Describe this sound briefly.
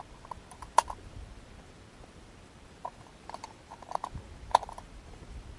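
A rifle magazine being loaded by hand with .260 Remington cartridges: scattered small metallic clicks and clinks, a few of them sharper and ringing briefly.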